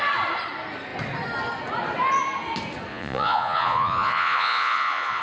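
Volleyball rally in a gymnasium: the ball struck several times, with players and spectators shouting, echoing in the large hall.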